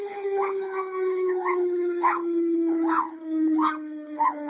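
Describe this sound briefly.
A small terrier puppy howls along with an outdoor warning siren.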